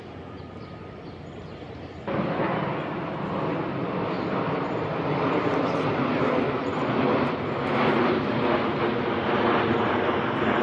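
Jet airliner passing low overhead. Its rushing engine noise comes in suddenly about two seconds in and grows louder toward the end.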